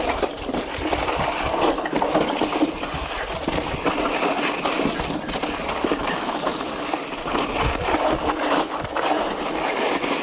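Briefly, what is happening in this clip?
Yeti SB6 mountain bike riding down a rocky trail: a steady noise of tyres rolling over rock and dirt, broken by knocks and rattles from the bike as it hits bumps.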